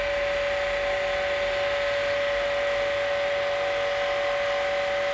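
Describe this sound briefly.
Wood lathe running at steady speed with a steady motor whine, while the Turnmaster's carbide cutter takes a light shear cut on the spinning wooden box blank, an even hiss.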